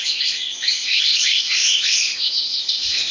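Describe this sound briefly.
Several European goldfinches of the large 'major' race chirping and twittering together. Their calls overlap in a busy, continuous chatter.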